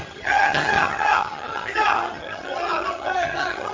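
Men's voices talking and calling out in a large hall, with a couple of sharp knocks near the start and about a second in.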